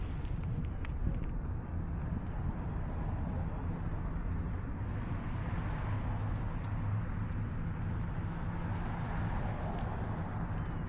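Steady rumble of wind and rolling noise from riding, with a bird giving a few short downward chirps over it.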